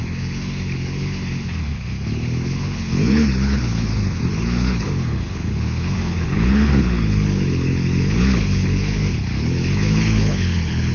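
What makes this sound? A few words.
motorcycle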